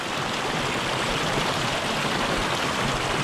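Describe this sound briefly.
Small rocky creek rushing and splashing through a short cascade over boulders.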